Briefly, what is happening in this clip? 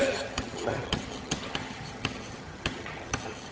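Chalk on a blackboard as words are written.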